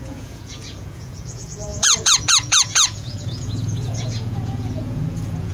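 A parakeet gives five loud, rapid squawks about two seconds in, each falling sharply in pitch, all within about a second. Faint chirping follows.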